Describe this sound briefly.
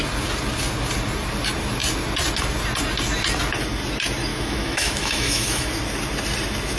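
Scattered light clicks and taps, about a dozen at uneven spacing.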